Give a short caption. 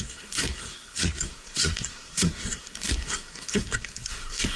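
A heavy steel cleaver chopping shallots, onion and chillies on a thick wooden block.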